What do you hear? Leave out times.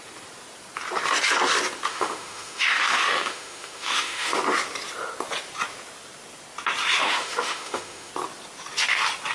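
Pages of a photobook being turned and handled.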